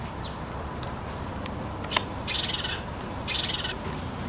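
A single sharp chirp, then two short, high-pitched buzzy calls about a second apart from a small animal, over a low steady background hum.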